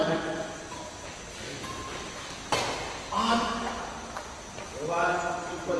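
Men's voices calling out and talking in short bursts in a badminton hall. A single sharp smack comes near the middle.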